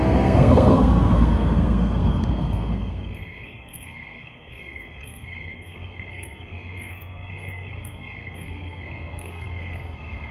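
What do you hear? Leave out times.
A vehicle passes by.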